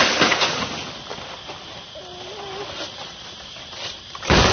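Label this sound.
knocks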